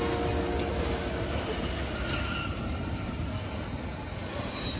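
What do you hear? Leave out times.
Freight locomotive horn blaring over the rumble of a passing freight train.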